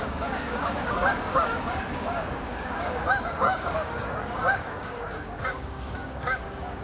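A flock of Canada geese honking on the water. Many honks overlap through the first half, then a few single honks come spaced about a second apart.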